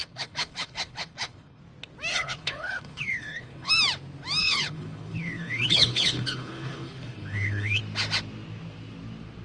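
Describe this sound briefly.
Pet parakeets, an Indian ring-necked and an Alexandrine, calling in repeated bouts: fast trains of short chirps, rising-and-falling whistles and a few loud harsh calls.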